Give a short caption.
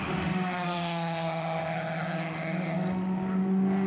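Several sports cars racing past on a circuit straight. Their engines run at high revs, and the overlapping engine notes rise and fall in pitch as the cars accelerate, shift gears and go by.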